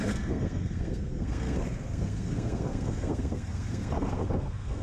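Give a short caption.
Off-road motorcycle engine running under way over a steady rushing noise.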